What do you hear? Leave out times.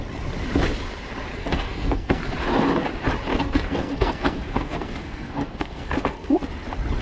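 Foes Mixer mountain bike clattering down a steep rocky trail: tyres rolling over rock with a constant rattle of knocks and clicks from the bike, and low rumble underneath.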